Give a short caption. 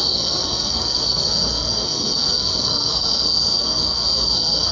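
Steady chorus of grass insects: a continuous high, finely pulsing trill with a fainter, higher band above it, going on without a break.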